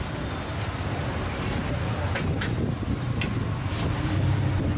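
Busy market ambience: a steady low engine rumble with a few sharp clicks and clatters about two to four seconds in, and some background voices.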